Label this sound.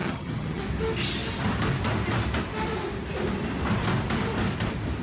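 freight train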